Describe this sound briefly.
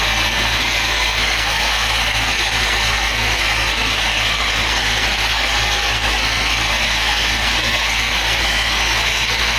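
Band sawmill running steadily as its blade cuts lengthwise through a mahogany log: a constant hiss with a low hum beneath.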